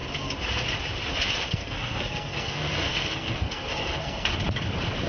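Mitsubishi Lancer Evo IX rally car heard from inside the cabin at speed on gravel: its turbocharged four-cylinder engine runs steadily under a constant rush of tyre and gravel noise, with scattered small knocks.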